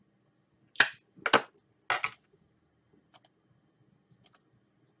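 Three short, sharp puffs about half a second apart as a deer-horn tobacco pipe is drawn on while being lit, then a couple of faint clicks.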